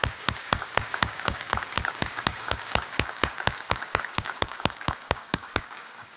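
A man claps his hands steadily close to a podium microphone, about four sharp claps a second, with softer audience applause underneath. The claps stop about five and a half seconds in, and the applause fades out soon after.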